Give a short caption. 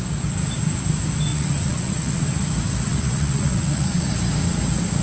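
Steady outdoor background noise.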